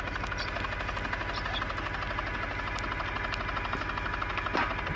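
Engine of a snow-clearing machine running steadily with a low hum, with one sharp knock near the end.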